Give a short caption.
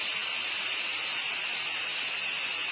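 Steady, unchanging drone of a Sonerai I's Volkswagen-based engine and propeller mixed with the rush of the airstream, heard from inside the cockpit in cruising flight.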